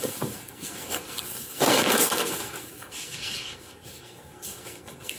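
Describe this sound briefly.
Objects being handled while a desk is cleared out: light knocks and rustling.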